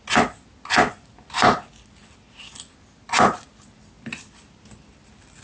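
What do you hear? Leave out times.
Kitchen knife cutting through peeled raw potato and knocking on a plastic cutting board.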